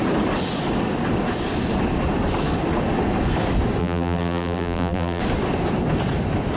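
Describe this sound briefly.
Narrow-gauge Beyer Peacock 2-4-0 tank engine working a train at low speed, heard from the carriages behind.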